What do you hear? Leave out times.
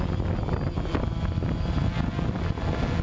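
DJI Phantom quadcopter's motors and propellers whirring close up, heard from the camera it carries. A steady multi-tone whir that wavers in pitch as the motors speed up and slow down while it flies.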